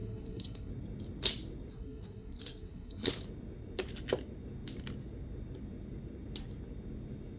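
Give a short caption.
Irregular clicks and taps of nail polish bottles being picked out of a crowded rack and set down on a table, some bottles knocking together.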